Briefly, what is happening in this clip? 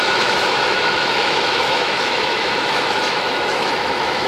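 Jet engines of taxiing airliners.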